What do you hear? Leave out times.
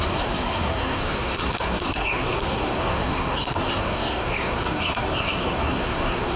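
Wild birds calling in a marsh.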